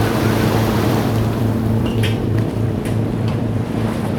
Sound tide, Yacht travel by river
Zoom H2n MS+XY
Tamsui District, New Taipei City, Taiwan